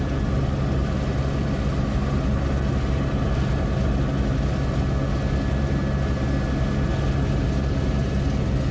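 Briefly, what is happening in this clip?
Helicopter rotor and engine droning steadily, heard from inside the cabin in flight.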